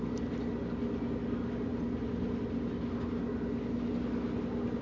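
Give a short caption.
Car ferry's engines running with a steady low drone, heard from the open deck as the ferry pulls away from the pier.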